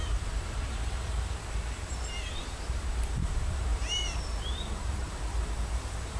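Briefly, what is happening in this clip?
Cat meowing: four short, high-pitched meows, the last two close together, over a low steady rumble.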